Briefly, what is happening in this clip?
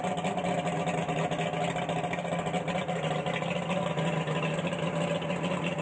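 Mercury 175 V6 two-stroke outboard motor running steadily on a stand, fed by a garden hose for cooling water.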